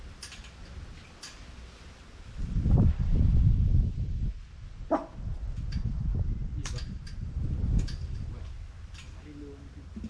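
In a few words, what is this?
wind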